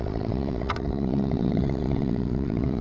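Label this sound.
chainsaw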